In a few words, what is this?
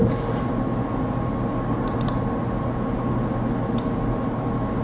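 computer mouse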